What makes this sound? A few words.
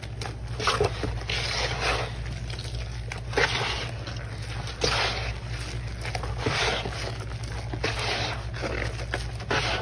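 sponge squeezing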